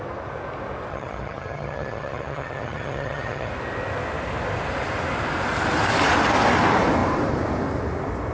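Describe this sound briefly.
Twin-engine jet airliner's turbofans spooling up for take-off.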